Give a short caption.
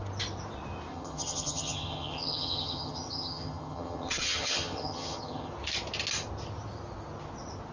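Shots from a .22 Daystate Red Wolf Heritage pre-charged air rifle.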